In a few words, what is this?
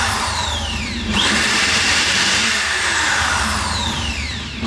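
power drill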